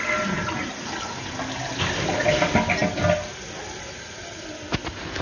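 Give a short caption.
Water rushing and churning in a 2012 Jacuzzi Perfecta toilet's tank as it flushes and refills.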